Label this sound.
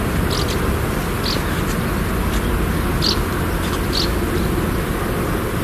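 animal chirps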